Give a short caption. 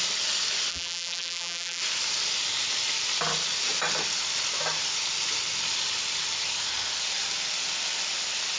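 Pork and garlic sizzling steadily in hot oil in a frying pan as grey oyster mushrooms are tipped in on top.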